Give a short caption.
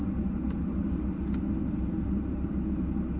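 Steady low hum of a car idling, heard from inside the cabin.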